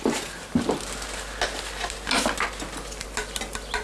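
Kitchen utensils clinking and scraping against the pan of a freshly cooked roast: an irregular run of small clicks and knocks, the sharpest a little past two seconds in.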